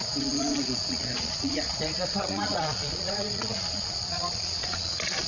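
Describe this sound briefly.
Steady, high-pitched insect chorus of crickets or cicadas droning without a break.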